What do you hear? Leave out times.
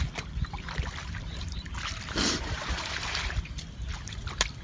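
Shallow muddy water splashing and trickling around someone wading in a flooded ditch.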